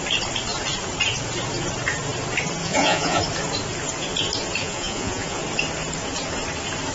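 Beef kababs shallow-frying in oil in a frying pan: a faint steady sizzle with scattered small pops, and a steel slotted spatula tapping and scraping the pan as the kababs are turned, with a sharper knock about two and a half seconds in.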